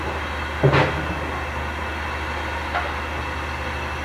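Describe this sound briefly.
Hunslet Austerity 0-6-0 steam locomotive standing at a station platform with a steady hiss.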